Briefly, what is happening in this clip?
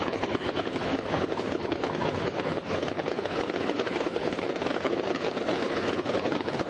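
Fireworks bursting with sharp bangs and crackle over a continuous rumble.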